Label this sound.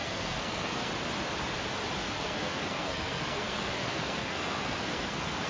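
waterfall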